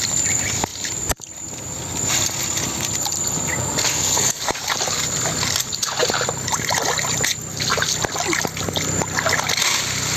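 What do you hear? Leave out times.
Water splashing and sloshing around a person wading and working a wire-mesh fish trap, with water streaming off as things are lifted out.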